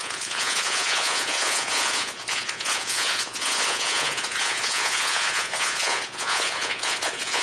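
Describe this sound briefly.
Steady crinkling and rustling, full of small crackles, from gloved hands working over small hydraulic-pump parts.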